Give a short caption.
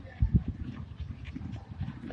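Low, dull thumps several times, over faint distant voices.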